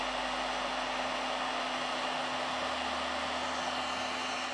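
Hot air rework gun blowing steadily onto a phone frame: an even rush of air with a steady low hum from the blower. It cuts off near the end.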